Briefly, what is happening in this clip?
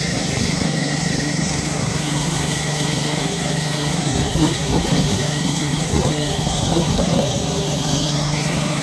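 A steady low engine hum, like an engine idling, with a few short irregular knocks now and then.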